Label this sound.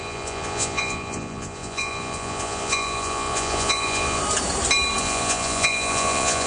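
diesel locomotive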